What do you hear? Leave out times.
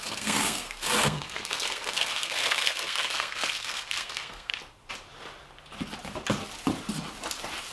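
Parcel tape being ripped off a cardboard box in long tearing pulls.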